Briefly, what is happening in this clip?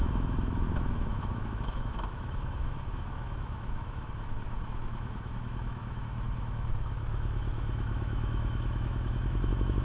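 Motorcycle engine heard from the rider's seat with steady road noise.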